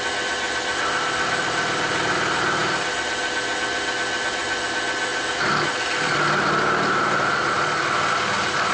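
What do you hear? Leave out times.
Bridgeport milling machine spindle.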